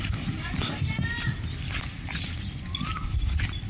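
A young water buffalo bull scuffing and stamping on dry, stubbly ground as it drops to its knees and pushes its head into the soil. The knocks are scattered and irregular, with a sharper click about halfway through.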